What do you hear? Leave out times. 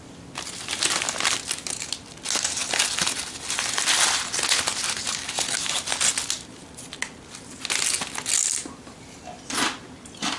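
Plastic and foil snack wrappers crinkling as the packets are handled, picked up and set down.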